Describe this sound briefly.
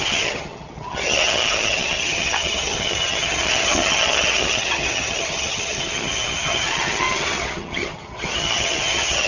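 Small electric motor and gears of a Tamiya Ford F-150 RC racing truck whirring as it drives through snow, rising and falling with the throttle and cutting out briefly several times.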